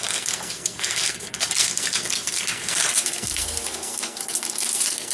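Thin plastic toy packaging crinkling and crackling irregularly as hands squeeze and work open a small packet.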